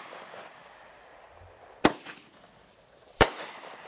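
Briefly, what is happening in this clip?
World Class Fireworks 'Widow Maker' multi-shot cake firing aerial shells one after another.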